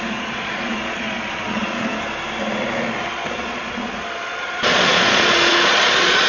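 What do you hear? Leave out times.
Electric hand mixer on a stand running steadily, its beaters whisking waffle batter in a stainless steel bowl.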